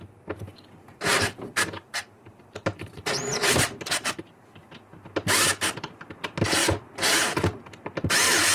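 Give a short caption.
DeWalt cordless drill backing screws out of a wooden cabinet board. First come scattered clicks and short bursts of the drill with screws being handled.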